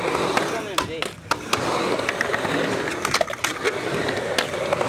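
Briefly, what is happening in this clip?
Urethane skateboard wheels rolling on a concrete ramp, with sharp clacks of the board and trucks hitting the coping and surface several times along the way.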